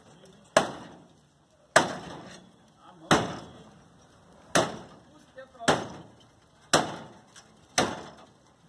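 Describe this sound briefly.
Axe chopping through the sheet-steel cab of an old FNM truck.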